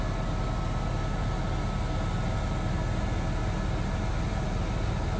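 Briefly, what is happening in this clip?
Helicopter in flight, heard from inside the cabin: a loud, steady low drone of rotor and engine with a thin, steady high whine over an even rushing hiss.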